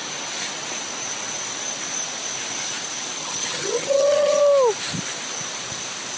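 A cat meowing once, a single call of about a second that rises, holds steady and drops away at the end, a little under three and a half seconds in.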